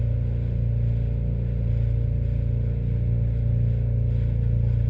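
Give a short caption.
SeaDoo GTX 260 iS Limited personal watercraft's supercharged three-cylinder Rotax engine running steadily with a deep, even hum.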